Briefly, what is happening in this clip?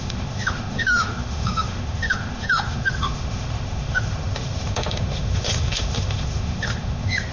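Five-week-old bullmastiff puppies whimpering and squealing.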